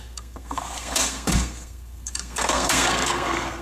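Craftsman steel toolbox drawers being shut and opened: a sharp click, then a heavy metal clunk about one and a half seconds in, then a drawer sliding on its runners with rattling contents and more knocks near three seconds.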